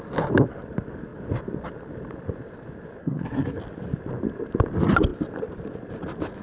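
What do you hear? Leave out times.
Steady rush of river current heard through an underwater camera, with scattered knocks and clicks.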